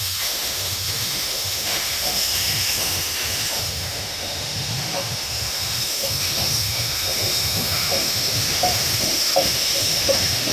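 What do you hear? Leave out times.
Steam hissing from two steam locomotives, Victorian Railways R class R766 leading and 59 class 5917 behind, as the train rolls slowly past, with a low rumble of the train growing steadily louder as it comes nearer.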